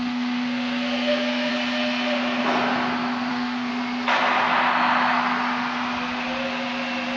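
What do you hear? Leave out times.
A 200-litre vacuum homogenizer emulsifier mixer running with water, its motors giving a steady hum with a strong even tone over a hiss.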